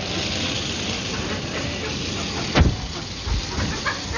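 Electric motors of a hand-gesture-controlled RC stunt car whirring as its wheels run over concrete. About three seconds in comes one sharp knock, the loudest sound, followed by a few softer bumps.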